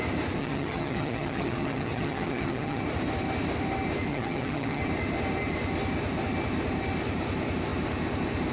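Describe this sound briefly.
Dinglong FFG-TP920 flexo printer folder gluer running in production: a loud, steady, fast rhythmic mechanical clatter.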